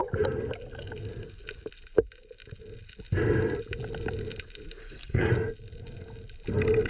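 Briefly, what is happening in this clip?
Muffled underwater sound from a diver's camera: water gurgling and sloshing in uneven swells, with scattered clicks, knocks and scrapes against the housing.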